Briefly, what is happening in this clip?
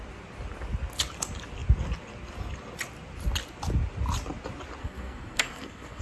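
A person biting and chewing crisp cucumber sticks: irregular crunches and mouth clicks.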